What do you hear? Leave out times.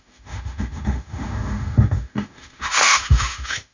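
Hands rubbing and pressing a sheet of paper flat against a board to mark its folds: paper rustling under the palm.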